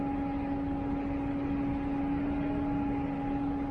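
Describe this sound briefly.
Concrete pump truck running steadily, a constant engine-and-hydraulic drone with an unchanging hum, while concrete is pumped through the boom hose.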